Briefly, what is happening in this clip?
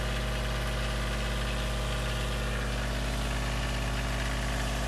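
Kioti CK2610 tractor's three-cylinder diesel engine running steadily, heard up close in the open engine bay while the fuel screw on its injection pump is being turned out.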